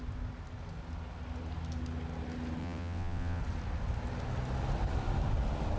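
A 2024 Toyota Tacoma Limited pickup's engine running as the truck pulls away and drives past, with tyre noise that swells to its loudest about four and a half to five and a half seconds in as the engine note falls while it goes by.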